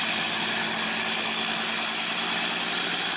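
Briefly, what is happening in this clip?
Fairey Firefly's Rolls-Royce Griffon piston engine running steadily at low power as the aircraft taxis, its propeller turning.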